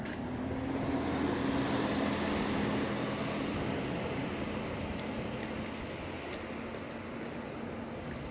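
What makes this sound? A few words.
vehicle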